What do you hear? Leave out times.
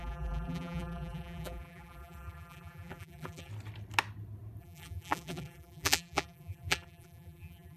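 Metal clinks and light rattling of a timing chain and small engine parts being handled at a motorcycle's open crankcase, over a steady low hum.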